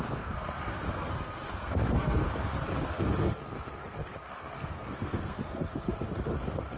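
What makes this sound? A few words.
model airplane engine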